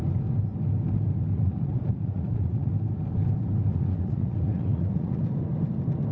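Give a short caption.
Steady low drone of a Boeing 777-300ER cabin at cruise, the constant rush of engine and airflow noise heard from an economy seat.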